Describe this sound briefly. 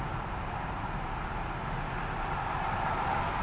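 Steady road and tyre noise from a car driving through a road tunnel, heard from inside the cabin, with a heavy low rumble.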